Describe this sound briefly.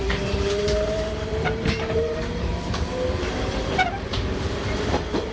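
Sotetsu 5000-series electric train heard from inside its leading motor car while running. The Toyo Denki VVVF inverter and the right-angle cardan drive give a whine whose tones rise slowly as the train gathers speed, over wheel-and-rail rumble and clicks from the rail joints.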